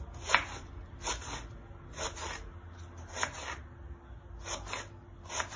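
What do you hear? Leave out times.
Knife chopping a peeled onion on a wooden cutting board.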